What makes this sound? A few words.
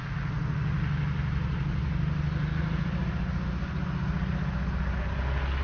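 engine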